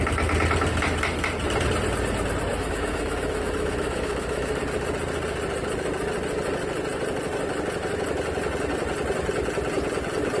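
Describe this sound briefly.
1975 SABB marine diesel running away out of control on its first test run: it runs at a steady speed that cannot be shut down. Bursts of sharp metallic clattering sound over it through the first two-thirds.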